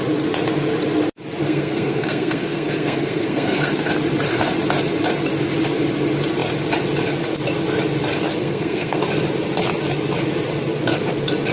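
Curry leaves, green chillies, ginger and mustard seeds sizzling and crackling in hot sesame oil in a clay pot, stirred with a metal spoon. Under it runs a steady hum from a kitchen chimney hood left switched on.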